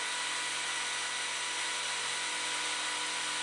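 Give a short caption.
Electric drill running at speed, its bit boring into a smartphone's cracked glass screen.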